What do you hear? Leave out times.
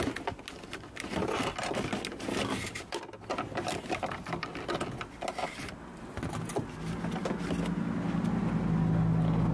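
Clicking and rattling of hard plastic trim and the shifter boot being handled and pried loose around a car's gear shifter console.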